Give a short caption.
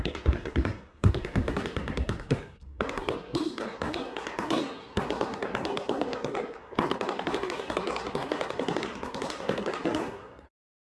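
Tap shoes striking a hard dance-studio floor in fast, dense tap-dance rhythms, with a few brief pauses.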